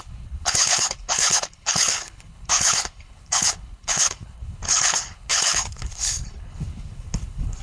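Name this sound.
airsoft gun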